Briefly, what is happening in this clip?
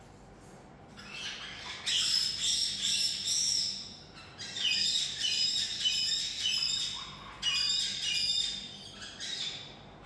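Eclectus parrot chick squawking as it is handled for leg-banding.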